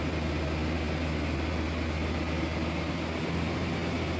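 Tadano truck-mounted crane's diesel engine running at a steady speed, giving a constant low drone while the crane holds a suspended load.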